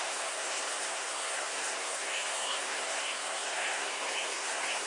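Steady heavy rain falling, with a bird giving short repeated chirps from about one and a half seconds in.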